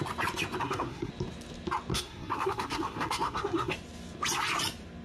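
Wooden-handled scratch stylus scraping across a black-coated scratch-art sheet as a signature is written: an irregular run of short scratching strokes, with a longer one about four and a half seconds in.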